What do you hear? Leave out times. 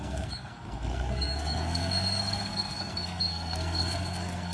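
Crawler bulldozer's diesel engine running hard while it works the earth, with a thin steady high squeal from the running gear.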